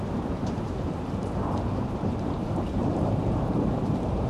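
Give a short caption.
A few sharp ticks.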